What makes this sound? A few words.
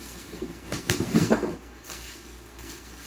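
plastic wrap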